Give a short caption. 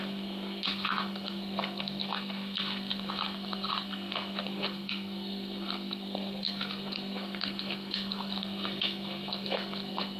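A person eating papaya salad with shrimp and rice noodles by hand: irregular sharp clicks and smacks of chewing and mouth noises, over a steady low hum.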